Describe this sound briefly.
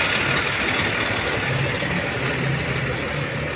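Volvo tour bus's diesel engine idling with a steady low hum.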